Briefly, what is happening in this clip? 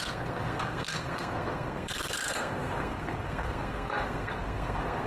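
Socket ratchet clicking as it spins a motorcycle fork's top cap onto the fork tube.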